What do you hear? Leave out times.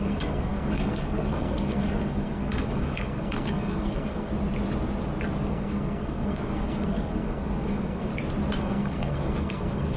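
Fingers squishing and mixing rice with curry on a plate.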